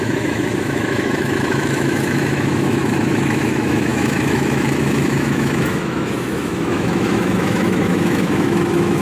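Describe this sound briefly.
GE CC206 diesel-electric locomotive's engine running under power as it pulls a passenger train away and passes close by. Later the coaches roll past, their wheels clattering over the rail joints.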